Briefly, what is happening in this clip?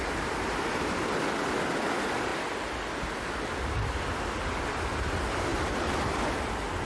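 Small waves washing up on a sandy beach.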